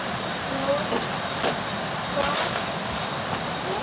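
A steady night-time background hiss, with faint voices in snatches and a few short clicks and rustles. The loudest rustle comes about two and a half seconds in.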